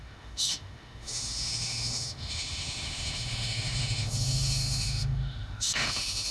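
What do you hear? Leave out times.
Hobby servo motors of a small three-joint robot arm buzzing in several spells as its joints move, stopping and starting.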